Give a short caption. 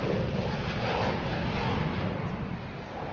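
F-16 Fighting Falcon jet engine at full afterburner in a fast pass.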